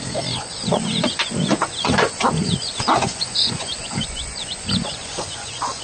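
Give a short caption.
Domestic chickens.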